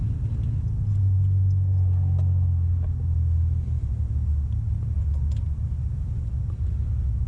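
A steady low rumble, with a few faint clicks.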